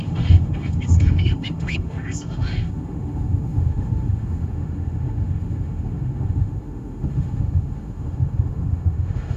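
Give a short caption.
Road and engine noise heard from inside a moving car.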